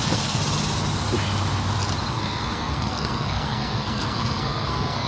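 Steady low background rumble with a faint hum that shifts a little in pitch, and a few faint clicks of handling among trash bags.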